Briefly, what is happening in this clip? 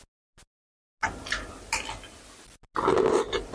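Close-miked chewing of a mouthful of instant ramen noodles, with wet mouth sounds.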